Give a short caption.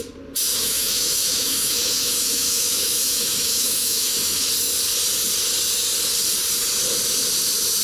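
Gravity-feed paint spray gun hissing as compressed air atomises blue paint onto a car fender.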